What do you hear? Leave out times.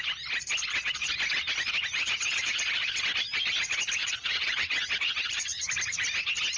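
Bird-lure recording of yellow-vented bulbuls (trucukan) calling: a loud, dense, unbroken chorus of chattering chirps from many birds at once, played to draw in wild bulbuls for trapping.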